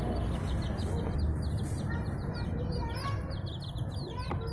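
Baby chicks peeping: a quick, continuous run of short high chirps over a steady low rumble, with a single click near the end.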